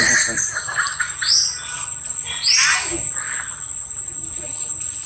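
Two short, high-pitched animal calls about a second apart, each sweeping down in pitch, over a thin, steady high whine.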